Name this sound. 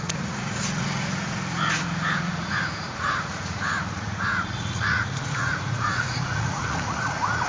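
bird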